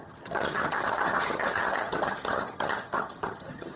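A small group of people clapping briefly for about three seconds, preceded by a single sharp knock at the very start.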